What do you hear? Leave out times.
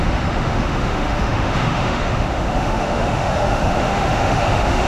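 Steady city street ambience with a constant low rumble, heard by a walking microphone.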